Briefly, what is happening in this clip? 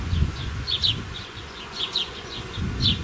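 Insects chirping in a summer field.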